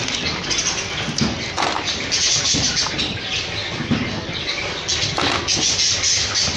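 Water splashing and sloshing in a steel basin as hands scrub crabs, with irregular clicks and scrapes of shell against the metal. The splashing comes in bursts about two and five seconds in.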